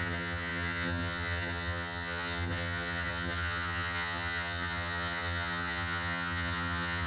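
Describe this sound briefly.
Grady-White motorboat running underway: a steady rush of wind and water over a low engine drone, with several short, sharp thumps scattered through it.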